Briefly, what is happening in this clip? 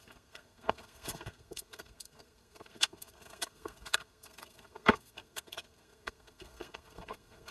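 Screwdriver and small metal parts clicking and clinking against the steel chassis of an AKAI GXC-709D cassette deck during reassembly. The sharp clicks and knocks are scattered irregularly.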